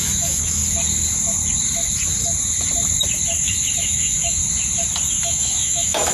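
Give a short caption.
Steady, high-pitched chorus of crickets and other insects over a low background rumble, with a faint regular chirp underneath.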